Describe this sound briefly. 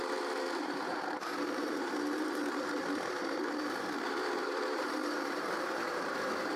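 Bandsaw running and cutting a curve through a wooden board as the board is turned on a circle-cutting jig. The motor gives a steady hum under an even hiss from the blade in the wood.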